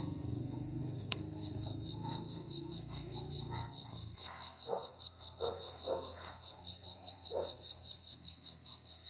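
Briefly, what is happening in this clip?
Insects trilling steadily at a high pitch.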